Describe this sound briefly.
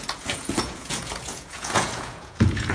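Irregular close-up rustling, scraping and knocking as the camera is handled against a wooden plank and concrete wall.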